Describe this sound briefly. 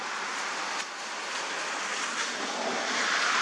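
Fast-flowing floodwater rushing and swirling in a flooded ditch.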